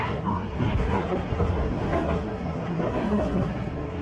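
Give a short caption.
One-car diesel railcar running on jointed single track, heard from the cab: a steady engine and running rumble, with the wheels clacking over rail joints and points. It grows quieter as the train slows into a station.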